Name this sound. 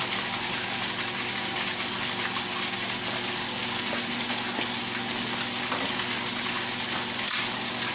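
pistol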